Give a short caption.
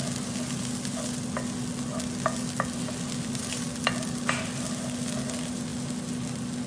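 Chopped garlic sizzling in oil in a nonstick frying pan while a wooden spatula stirs it, clicking now and then against the pan.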